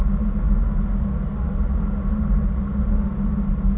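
Wind buffeting an action camera's microphone high in the air under a parasail: a steady low rumble with no other clear sound.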